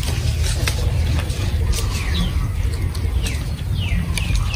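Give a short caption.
Birds calling outdoors.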